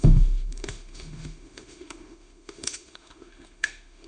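A heavy thump close to the microphone about a quarter second in, dying away over about a second. It is followed by a few sharp clicks and small mouth sounds of eating.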